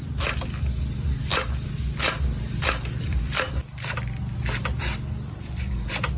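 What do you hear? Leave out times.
A kitchen knife chopping green onions on a wooden cutting board.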